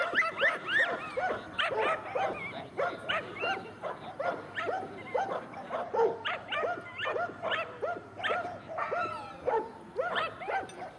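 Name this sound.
dog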